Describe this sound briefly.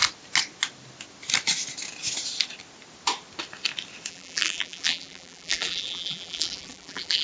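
A small spatula scraping and digging pressed glitter eyeshadow out of its palette pans.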